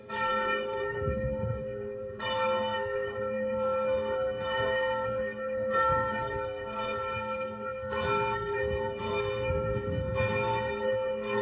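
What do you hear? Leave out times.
Lund Cathedral's church bells ringing for High Mass.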